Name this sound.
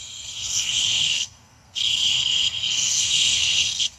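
insects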